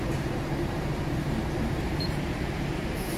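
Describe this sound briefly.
Steady street ambience.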